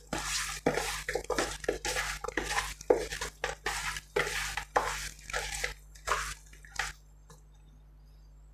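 Wet squelching and slapping of a hand kneading raw chicken pieces in a wet spice-and-lemon marinade in a plastic bowl, in quick irregular strokes. It stops about six and a half seconds in.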